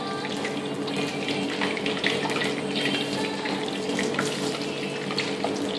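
Battered chicken pieces deep-frying in hot oil in a wok: a steady, dense sizzle with fine crackles and pops.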